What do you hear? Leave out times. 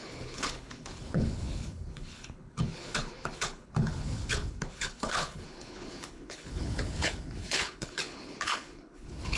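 A flat plastic spreader scraping and smoothing wet white paste over a wall and a board, in many short, irregular strokes.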